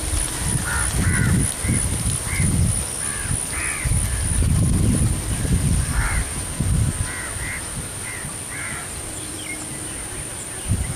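Crows cawing repeatedly, a run of short harsh calls in the first half and another cluster around the middle. Bursts of low rumble on the microphone come and go, loudest about four and a half seconds in.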